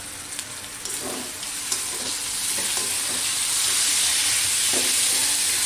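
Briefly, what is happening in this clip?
Marinated mutton sizzling in hot oil with fried onions in a kadai as it is stirred, a metal spatula scraping and knocking against the pan now and then.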